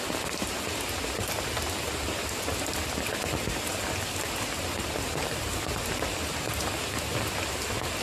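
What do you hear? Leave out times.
Steady rain falling, an even hiss with frequent sharp drops striking close by at irregular moments.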